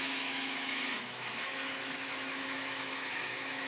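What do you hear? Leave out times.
Phlatprinter CNC machine running, its spindle cutting a groove through foam insulation board. A steady high hiss with a hum under it.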